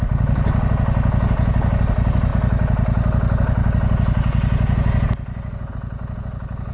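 Husqvarna Norden 901's parallel-twin engine idling steadily with an even, rapid pulse. About five seconds in, the sound drops abruptly in level and turns duller.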